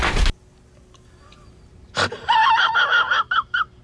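A man's strained, high-pitched gasping whimper broken into short rapid pulses, about two and a half seconds in, after a moment of dead silence and a single sharp click.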